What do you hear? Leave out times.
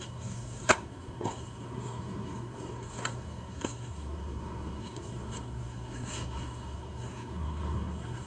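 Tarot cards being handled and laid down one by one, giving quiet, irregular light clicks and taps.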